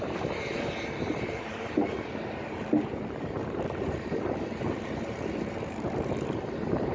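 Steady machinery noise across an open construction site, with two short knocks about one and a half and two and a half seconds in.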